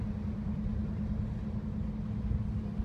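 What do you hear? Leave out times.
Double-stack container freight train rolling past with a Norfolk Southern diesel locomotive among its cars: a steady low rumble with an engine drone held at one pitch.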